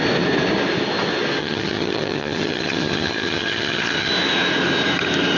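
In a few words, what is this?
jet engine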